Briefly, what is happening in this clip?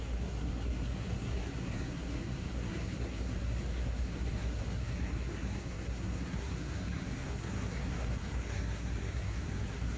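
Airport crash fire truck's diesel engine running as the heavy 6x6 rolls past at close range: a steady low engine drone.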